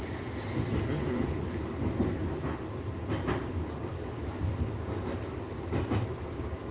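A tram heard from inside the car while it is running: a steady low rumble of wheels and motors, with a few short clicks and knocks.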